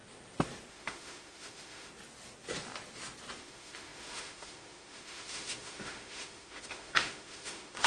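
A large flour tortilla being folded and rolled around refried beans on a plastic cutting board: soft rustling and scraping, with a few light taps and clicks, the sharpest about half a second in.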